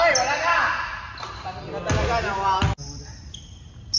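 Loud shouting voices ring in a gym hall over a basketball bouncing on the hardwood court, with two sharp knocks of the ball late in the shouting. Short high squeaks, like sneakers on the wood, come and go, and the sound cuts off suddenly about three seconds in.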